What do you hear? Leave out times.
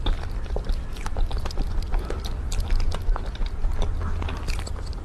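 Close-miked chewing of chocolate mousse cake: irregular small wet clicks and smacks of the mouth over a steady low hum.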